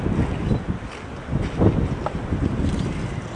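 Wind buffeting the microphone: a low rumble that rises and falls in gusts, with a couple of brief, sharper rustles a little past the middle.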